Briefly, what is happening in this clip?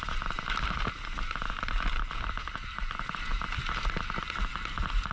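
Mountain bike ridden along a rough cross-country trail: steady tyre noise on the ground with constant rattling and clicking from the bike.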